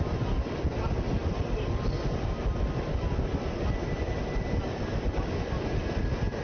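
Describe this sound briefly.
Small motorboat travelling fast: its outboard engine running steadily under a loud, uneven rush of wind buffeting the microphone.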